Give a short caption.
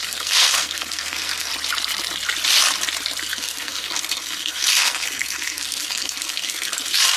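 Water running from an outdoor tap into a metal basin as water snails are washed by hand.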